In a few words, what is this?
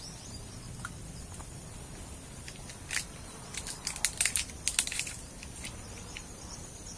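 plastic bag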